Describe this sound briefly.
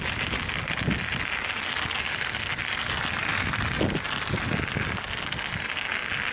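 Studded bicycle tyres rolling over ice: a steady gritty hiss of the metal studs on the icy surface, with a few low bumps from the trail.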